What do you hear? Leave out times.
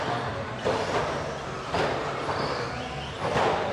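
Several 1/10-scale electric stadium trucks racing on an indoor dirt track: brushless motors whirring and tyres running on the clay, with a steady stream of short knocks from the trucks and a murmur of voices behind.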